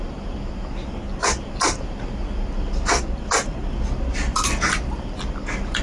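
Snails being sucked out of their shells by mouth: sharp, wet sucking slurps and lip smacks, mostly in pairs every second or so, with softer smacks near the end.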